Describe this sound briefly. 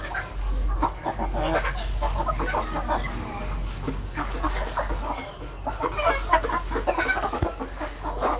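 Chickens, a gamecock rooster and hens, clucking in a steady run of short calls.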